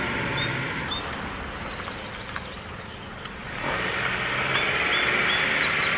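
A passenger car's engine running and then driving slowly past, its engine and tyre noise swelling about three seconds in.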